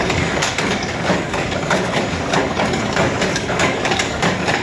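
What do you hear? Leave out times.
ERP 900 fridge-compressor cutter spinning a sealed refrigerator compressor in its chuck as it cuts through the steel shell: a loud, dense clatter and grinding of metal.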